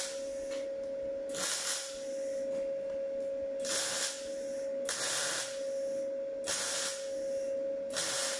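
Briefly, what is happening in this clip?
MIG welder stitch-welding thin steel into a Ford Transit's rotted underside.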